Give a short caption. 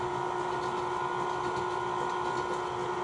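Two short clicks.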